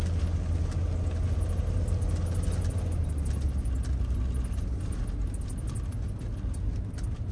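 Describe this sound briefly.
Car driving along a road.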